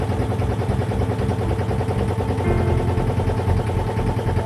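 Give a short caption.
Fishing boat's inboard engine running steadily while the boat is under way, with a fast even low throb.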